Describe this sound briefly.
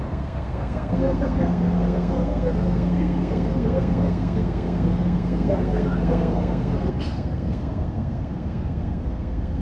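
Fire engines running at a street fire scene, with people talking in the background.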